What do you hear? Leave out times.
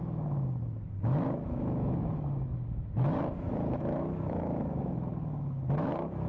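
Mercedes-Benz W211 E55 AMG's supercharged V8 through a MEC Design aftermarket exhaust, idling and blipped about a dozen times while standing, each rev rising sharply and falling back to idle.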